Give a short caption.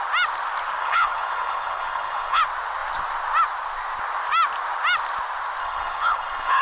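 Gulls giving short single calls at irregular intervals.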